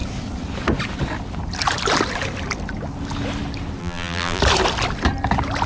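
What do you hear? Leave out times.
Striped bass splashing and thrashing at the water's surface beside a kayak as it is landed by hand, in several bursts, over a low wind rumble on the microphone.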